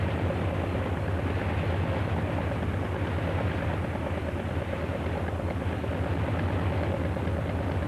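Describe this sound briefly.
Steady low engine drone of a fishing boat at sea, with an even hiss over it.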